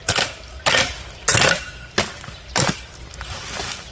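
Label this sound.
hoe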